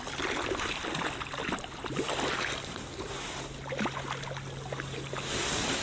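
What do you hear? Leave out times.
Hooked trout splashing and thrashing at the surface beside a landing net held in the water.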